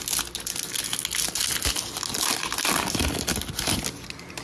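Plastic wrapper of a trading-card pack crinkling and tearing as it is opened by hand, a dense run of crackles that is loudest around two and a half to three seconds in and dies away just before the end.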